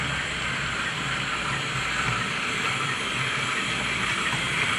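Recorded G5 steam locomotive sound from a Zimo sound decoder with a YouChoos G5 sound project, played through the small speaker in the bunker of a Bachmann G5 0-4-4T model as it runs slowly. It is an even hiss with soft low pulses underneath.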